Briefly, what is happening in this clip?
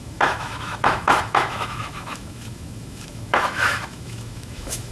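Chalk writing on a blackboard: sharp, irregular taps and short scratches as each stroke is made, about ten in all, with pauses between them.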